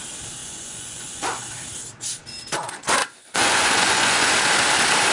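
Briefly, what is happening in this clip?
Pneumatic tool run in a burst against the threaded end of a Hyundai's front drive axle in the hub.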